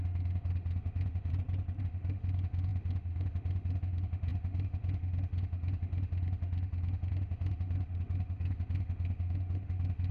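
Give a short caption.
Harley-Davidson V-twin motorcycle engine idling steadily.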